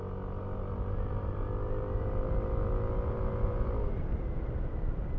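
Yamaha scooter engine running while riding, with a dense low rumble of wind and road noise on the handlebar-mounted camera; a steady engine tone holds, then drops away about three and a half seconds in.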